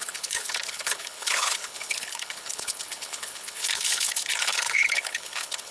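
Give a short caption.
Irregular clicks, rattles and light knocks of one-handed bar clamps and wood being handled on a workbench.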